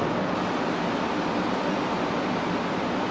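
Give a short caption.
Montreal MR-63 rubber-tyred metro car running, heard from inside the car as a steady, even rushing noise.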